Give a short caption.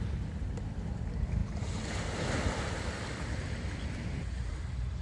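Small waves washing up on a sandy beach, with wind on the microphone.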